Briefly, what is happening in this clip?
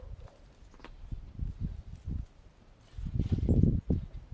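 Handling noise from spruce and pine branches being pushed into a wire hanging-basket frame: irregular low thumps and rustles with a few light snaps.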